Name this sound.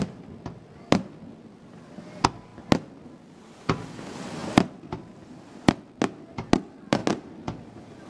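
fireworks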